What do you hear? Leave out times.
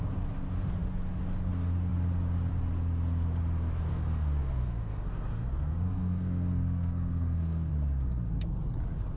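BMW E46 320i inline-six with a loud exhaust, heard while driving.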